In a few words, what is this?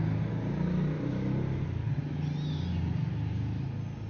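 vehicle engine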